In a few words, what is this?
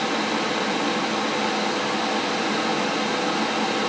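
pipe beveling machine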